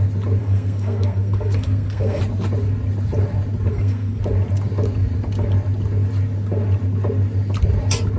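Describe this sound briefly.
1950s THOR washing machine running a wash: a steady low hum under the irregular sloshing and splashing of hot water and clothes churned by its agitator.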